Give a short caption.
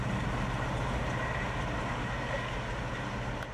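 Passenger coaches of an express train rushing past at speed, their wheels clattering over the rail joints in a steady roar.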